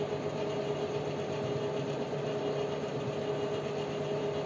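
WM210V bench lathe running steadily under power, its motor and gearing giving an even hum with a higher whine over it, while the cutter is worked along the stationary shaft to cut splines.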